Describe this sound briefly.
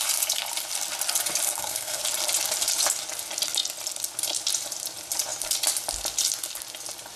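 Egg and tomato frying in oil in a pan, sizzling steadily, with a utensil clicking and scraping against the pan as it is stirred.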